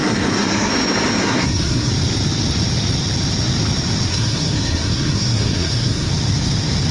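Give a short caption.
Steady drone of the HC-130J Combat King II's turboprop engines and rushing air heard from inside the cabin.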